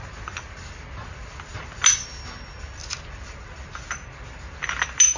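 Two sharp metal-on-metal clinks about three seconds apart, as a crimping die is fitted into the head of a CO-630H hydraulic crimper. The first rings briefly, and faint handling clicks come in between.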